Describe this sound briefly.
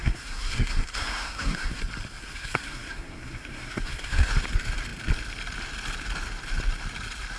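Skis sliding and scraping over packed snow on a groomed piste: a steady hiss that swells and fades with the turns, with occasional short knocks.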